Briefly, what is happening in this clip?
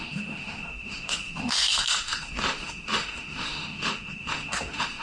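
Close-miked eating by hand: chewing and mixing rice and curry.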